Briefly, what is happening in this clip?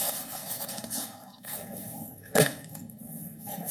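A brown leather-look mobile waist pouch being handled: its material rubs and rustles under the fingers as it is turned over and its flap moved.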